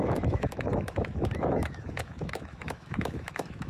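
Scattered clapping from an outdoor crowd: irregular sharp claps, several a second, with a few voices calling out in the first half.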